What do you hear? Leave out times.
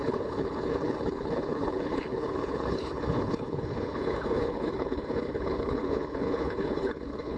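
Submersible dredge pump running steadily, heard underwater as a continuous machine hum and rush while it sucks sand out of a hole in the seabed.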